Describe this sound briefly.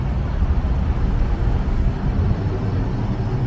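Outdoor ambience of vehicle traffic.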